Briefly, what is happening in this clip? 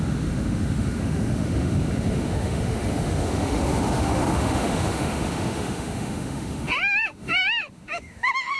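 Surf breaking on a beach.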